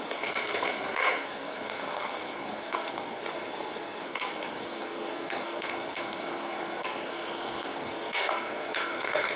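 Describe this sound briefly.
Scattered light clicks and taps from handling and adjusting a Tamiya TGX 1/8 nitro RC car chassis.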